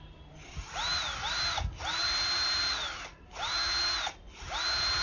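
KPT KDD12V 12 V cordless drill-driver running with no load, its motor and gearbox whining in about six short trigger pulls. Each pull spins up with a rising whine and spins down with a falling one. The longest pull lasts a little over a second.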